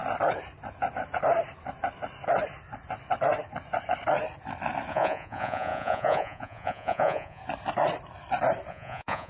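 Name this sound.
dog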